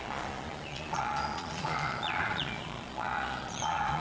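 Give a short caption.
Several birds calling.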